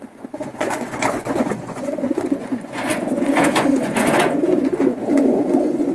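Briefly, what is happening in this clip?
Racing pigeons cooing.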